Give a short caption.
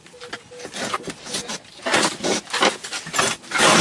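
Irregular clattering, clicks and knocks of metal parts, bolts and tools being handled and set down on a wooden workbench while a sonar transponder housing is taken apart.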